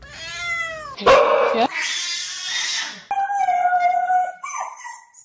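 A cat meowing: a rising-and-falling meow about a second long near the start, a loud outburst, then a longer, steadier cry that fades away before the end.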